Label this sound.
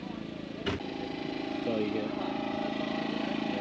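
excavator engine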